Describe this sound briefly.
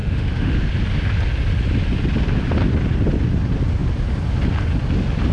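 Wind buffeting a mountain bike rider's action-camera microphone and knobby tyres rumbling over loose dirt and gravel on a fast descent, with scattered small knocks and rattles from the bike.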